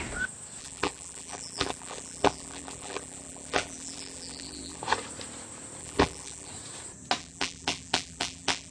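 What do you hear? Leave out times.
Outdoor ambience: a steady high insect drone with repeated bird chirps and scattered sharp knocks.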